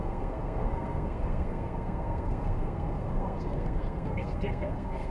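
Steady road and engine noise of a car driving at speed, heard from inside the cabin.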